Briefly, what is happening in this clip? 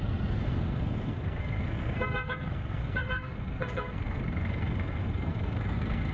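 Busy street traffic, with vehicle engines running as a steady low rumble.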